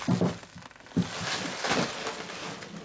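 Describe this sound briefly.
Plastic packing wrap rustling and crinkling in irregular bursts as it is handled and pulled away from a metal engine case.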